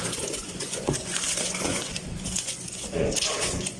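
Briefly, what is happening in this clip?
Aluminium foil crinkling and crackling as it is pressed and crimped around the rim of a stainless steel pot.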